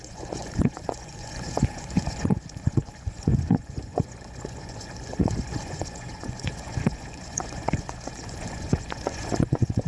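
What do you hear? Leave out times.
Muffled gurgling and sloshing of pond water heard from underwater, broken by many irregular knocks and thumps.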